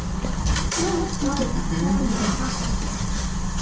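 Clicks and light scraping from prying at the side panel of an older desktop computer case that is stuck on a screw, with one sharp click about a second in. A faint murmured voice sits over a steady low hum.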